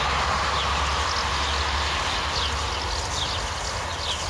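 Wind buffeting the microphone in a steady low rumble, with a few faint, short, high chirps over it.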